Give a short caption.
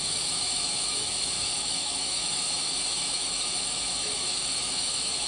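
DMG Mori ecoMill 1100V vertical milling machine running with a loud, steady hiss that starts abruptly.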